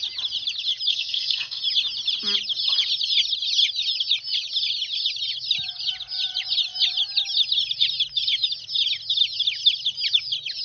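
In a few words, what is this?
chick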